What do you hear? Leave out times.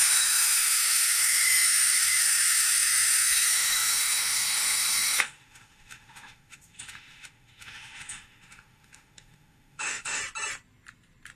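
DeWalt DCD771 20V Max compact cordless drill/driver running free in the hand, triggered in several bursts.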